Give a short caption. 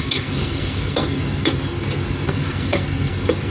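Chicken and vegetables sizzling in a steel wok as a metal spatula scrapes the pan and strikes it in sharp clanks.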